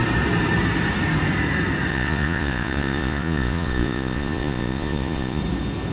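Sound Transit Link light rail train running past: a steady rumble of wheels on rail with a thin high whine that slowly falls in pitch and fades toward the end.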